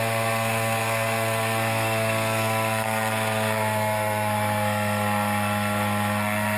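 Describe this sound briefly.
Engine of a radio-controlled Extra 330 aerobatic plane running steadily, heard from a camera mounted on its wing with air rushing past.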